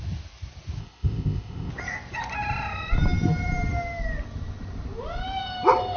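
A rooster crowing twice, each crow a drawn-out call of about two seconds; the second rises and then holds its pitch. A low rumble runs underneath.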